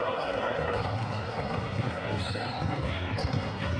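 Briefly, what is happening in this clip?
Pickup basketball in a gymnasium: a ball bouncing on the hardwood floor, sneakers squeaking in short high chirps, and players' voices calling out across the court.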